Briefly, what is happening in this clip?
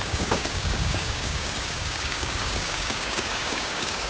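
Steady heavy rain falling, a dense even hiss.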